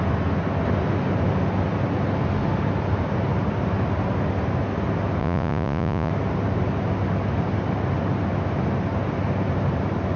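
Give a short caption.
Steady low rumble of jet airliner cabin noise at cruise: engine and airflow noise heard inside the cabin, unchanging throughout.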